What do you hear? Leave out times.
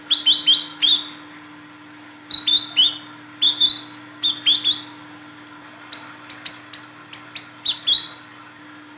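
Female brown-throated sunbird (kolibri kelapa) calling repeatedly: sharp, high chirps that drop in pitch, in quick clusters of several notes with short pauses between. This is the female's call to males, used by bird keepers as a lure to set males singing.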